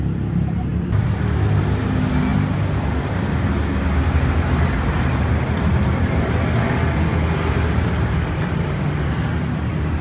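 Steady traffic noise from vehicles passing on the street, with a few faint clicks in the middle.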